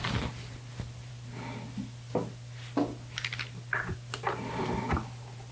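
Scattered light clicks, taps and scrapes of screws being handled and started with a hand screwdriver as a speaker driver is fastened into its cabinet, over a steady low hum.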